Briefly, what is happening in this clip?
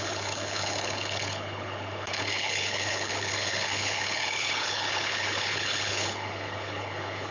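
Wood lathe turning a cylindrical wooden blank while a hand-held turning tool cuts into it, with a rasping scrape of shavings tearing off in several passes over a steady low motor hum.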